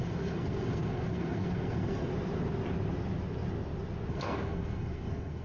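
Steady low rumble or drone, with a single sharp knock of a door about four and a half seconds in.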